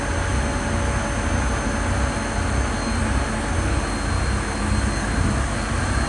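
Nissan Y61 Patrol with a Mercedes OM606 six-cylinder turbo diesel under load on a chassis dyno: the engine, drivetrain and big off-road tyres on the rollers making a loud, steady noise with a deep pulsing rumble.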